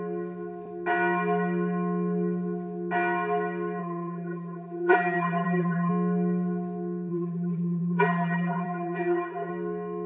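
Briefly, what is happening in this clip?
Church bells ringing the Sunday noon peal: the large F bell swinging and clanging, with the smaller fixed bells struck by hammers.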